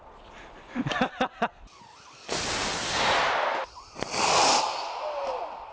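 Homemade rocket motor on an RC car firing with a loud rushing hiss, heard twice, each burst about a second long and cutting off abruptly, after a few sharp pops. Near the end a small motor starts up with a wavering whine.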